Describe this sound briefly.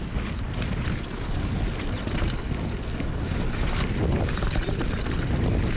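Wind buffeting an action camera's microphone on a fast mountain-bike descent of a dirt trail, over a constant rumble of knobby tyres on dirt. Frequent short clicks and rattles come from the bike as it bounces over rough ground.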